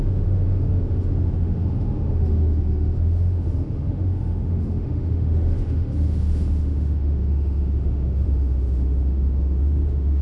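City bus in motion, heard from inside the cabin: a steady low engine and road rumble.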